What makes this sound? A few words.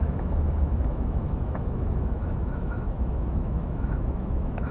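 background noise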